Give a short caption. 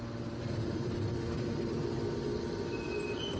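Hydraulic power unit of a scrap metal baler, electric motors driving the pumps, running with a steady hum.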